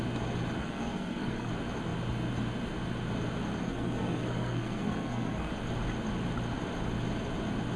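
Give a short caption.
Steady low hum with a faint hiss: room tone, unchanging throughout.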